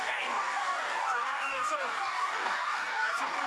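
A large crowd of boxing spectators shouting and yelling over one another, a steady loud din of many voices with no single speaker standing out.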